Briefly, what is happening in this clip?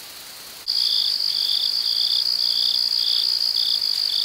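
Night insects trilling.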